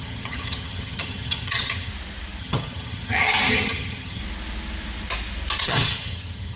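Scattered sharp metal clicks and knocks as parts are handled in and around the JF506E automatic transmission's aluminium case, with a quick cluster of the loudest knocks about six seconds in. A short rustling noise comes about halfway through, over a steady low hum.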